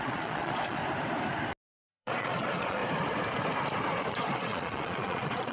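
Rushing river water pouring over a rocky weir, then, after a brief cut, a rapid irregular clicking and rustling of a heap of freshly netted small fish flapping in a net bag.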